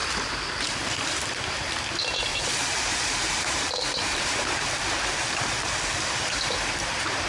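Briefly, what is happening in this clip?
Crabs being dropped into a steel wok: an irregular run of sharp clicks and short metallic clinks as their shells knock against the pan, over a steady background hiss.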